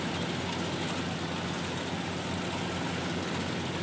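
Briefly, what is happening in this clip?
Yanmar 850 combine harvester running steadily while cutting rice, heard from the operator's seat. A constant diesel engine drone sits under the continuous rush of the cutting and threshing machinery.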